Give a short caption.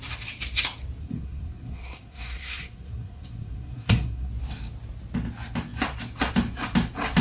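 Kitchen knife cutting and scraping the rind off watermelon pieces in short, irregular strokes, with a few louder cuts.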